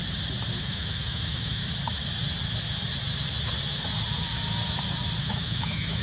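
Steady high-pitched drone of insects in the forest over a low rumble, with a few faint short calls near the end.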